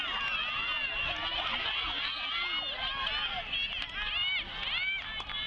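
A crowd of many high-pitched voices shouting and cheering over one another, with a brief dip near the end.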